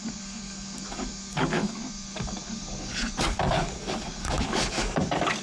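Scattered taps, knocks and rubs of fingers working a Taylorcraft wire rib clip into its hole in the fabric-covered wing rib, the taut fabric covering giving each press a light knock; a faint steady hum sits underneath.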